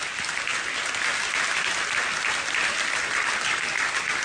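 Audience applauding: dense, steady clapping that swells over the first second.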